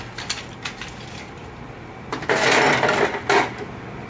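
Plastic DJI Phantom 4 propellers clattering against each other and the tabletop as they are tipped out and laid down. There is a light knock at the start and a few small clicks, then a burst of rattling about two and a half seconds in, with a second, shorter rattle just after.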